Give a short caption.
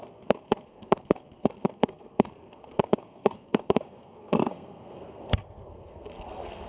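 Fireworks barrage firing small shells in rapid succession.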